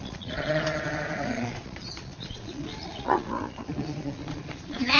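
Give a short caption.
A flock of Zwartbles ewes and lambs bleating on and off, deep calls mixed with higher ones.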